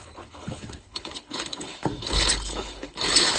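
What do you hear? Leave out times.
A fabric curtain being drawn back from a window, the cloth rustling and rubbing as it slides along its rail.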